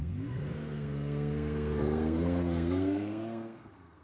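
Porsche 911 (997.1) naturally aspirated flat-six accelerating past, its engine note climbing in pitch and loudest as the car goes by, then dropping in pitch and level near the end as it pulls away.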